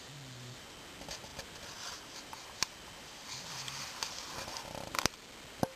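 A boxer dog breathing with a short, soft low grunt roughly every three seconds, twice here, along with a few sharp clicks, the loudest near the end.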